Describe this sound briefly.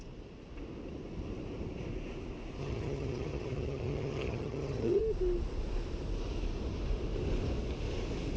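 Heavy sea surf breaking and washing against a concrete tetrapod breakwater, with wind rumbling on the microphone.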